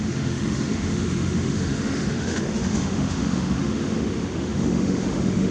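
Steady low hum of motor traffic, swelling a little about four and a half seconds in, with a few faint clicks.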